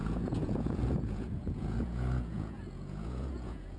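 Toyota Land Cruiser 70-series 4x4 engine working hard under load as the truck climbs a steep rocky bank, with tyres crunching over rock and loose stones. After about two and a half seconds the sound drops as the truck pulls up and away.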